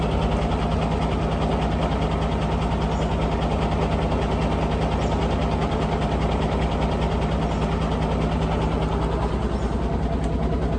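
Heavy lorry's diesel engine idling steadily with a fast, even low pulse.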